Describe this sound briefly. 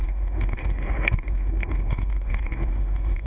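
Wind rushing over the microphone of a camera riding on a mountain bike coasting downhill on rough pavement: a loud, steady rumble with tyre noise, broken by a few sharp clicks.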